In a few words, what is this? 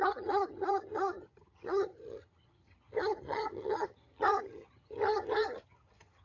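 dog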